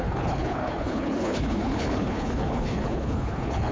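Rocket liftoff: the engines' exhaust makes a steady, dense rumble, heaviest at the low end, with a few faint sharp crackles.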